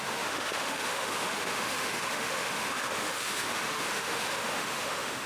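Steady rushing sound of running water, starting and stopping abruptly.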